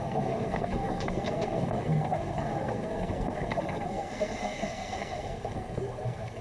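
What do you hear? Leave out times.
Muffled underwater sound from a scuba diver's camera: the diver's exhaled bubbles gurgle and swell and fade in turn, and there are a few brief hisses from the regulator.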